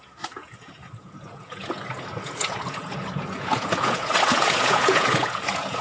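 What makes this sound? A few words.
water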